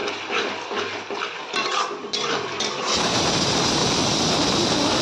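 A spatula scraping and clinking against a kadhai as the tomato-onion masala is stirred. About three seconds in, a louder, steady sizzling of the masala frying in hot oil takes over.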